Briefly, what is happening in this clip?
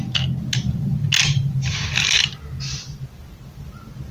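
Plastic Lego Technic parts clicking, scraping and rattling in the hands as a grey beam is pushed into a Lego magazine and the magazine is fitted to the gun. There are scattered sharp clicks.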